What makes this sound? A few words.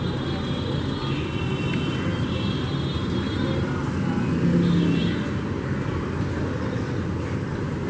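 traffic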